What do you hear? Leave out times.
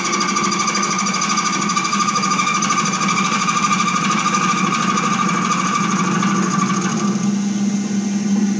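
Metal Master MML 2870 MV benchtop lathe running with a steady whine while turning a stainless steel tube.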